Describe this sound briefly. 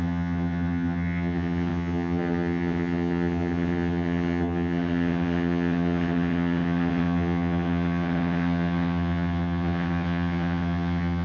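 Motorboat engine running steadily at speed, with water rushing past the hull.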